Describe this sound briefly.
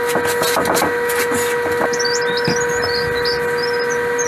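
Corded drill with a paddle mixer whirring as it stirs tile mortar in a plastic bucket, wavering in pitch.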